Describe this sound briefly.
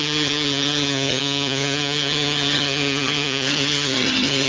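Dirt bike engine running, its pitch rising and falling again and again as the throttle is worked on and off.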